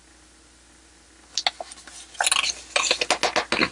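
Pages of a picture book being turned by hand: quiet for about a second and a half, then paper rustling and a quick run of crisp crackles and taps near the end.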